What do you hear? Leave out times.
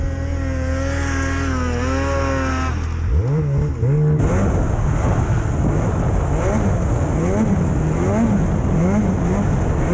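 Snowmobile engine running under throttle along a trail, its pitch climbing and dropping again and again as the rider accelerates and eases off, over steady track and wind rush.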